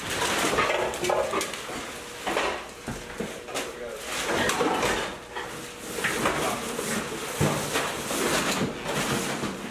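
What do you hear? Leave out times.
Clutter being cleared out by hand: repeated clinks, knocks and clatter of household items being handled and tossed into black plastic trash bags, with some rustling of the bags.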